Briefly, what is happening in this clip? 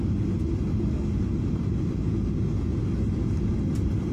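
Steady cabin noise of a jet airliner on its landing approach: a low, even rumble of engines and airflow heard from inside the cabin.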